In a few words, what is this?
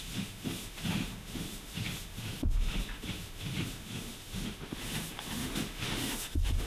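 footsteps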